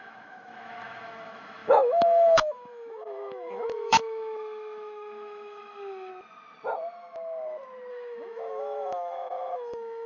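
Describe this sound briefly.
Dogs howling, a golden retriever–Nova Scotia duck tolling retriever mix and a Buhund mix, in long howls that slide down in pitch, sometimes overlapping, with short yips between them.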